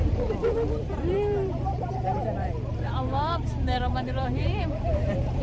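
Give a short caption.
The steady low hum of a vehicle engine carrying a group.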